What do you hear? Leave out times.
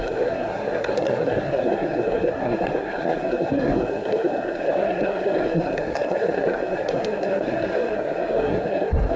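Underwater pool sound through a submerged camera: a steady rush of water churned by swimmers' fins.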